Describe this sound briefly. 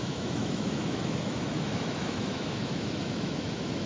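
Ocean surf breaking on a sandy beach: a steady rush of waves.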